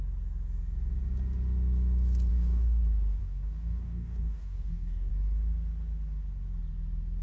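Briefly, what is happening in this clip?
Jeep Wrangler TJ engine and exhaust as it drives, a low rumble that rises and falls with the throttle several times.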